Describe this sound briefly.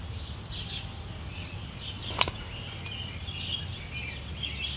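Outdoor garden ambience: birds chirping over a low steady rumble.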